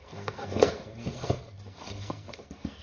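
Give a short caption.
Cardboard shipping box being opened by hand: its flaps are pulled back and folded over, with scattered knocks and thumps and rustling cardboard in between.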